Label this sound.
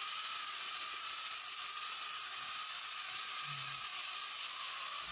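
hiss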